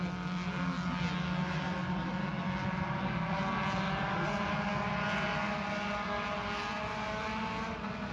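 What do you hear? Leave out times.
A pack of four-cylinder mini stock race cars running on a dirt oval, engines revving up and easing off in repeated waves as the cars come through the turns and pass.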